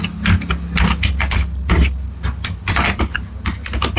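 Typing on a computer keyboard: a quick, uneven run of key clicks, about four or five a second.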